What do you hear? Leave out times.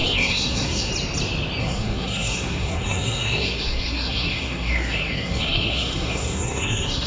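Several wild songbirds singing at once, overlapping chirps and fast trills, over a low steady outdoor rush.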